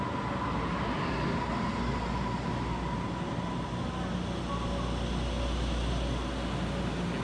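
Taiwan Railway EMU500 electric commuter train pulling out along the platform, its wheels and running gear making a steady rumble as the cars pass.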